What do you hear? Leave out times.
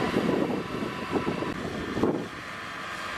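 Kubota crawler rice combine harvester running steadily as it drives on its rubber tracks.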